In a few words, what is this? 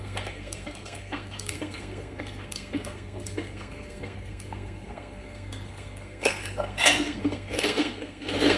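chewing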